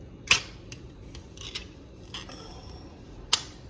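Two sharp clicks about three seconds apart, with a few faint taps and a short scrape between them, from kitchen things being handled while cooking.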